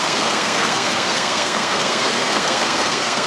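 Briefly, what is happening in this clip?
Mountain river running over shallow rapids.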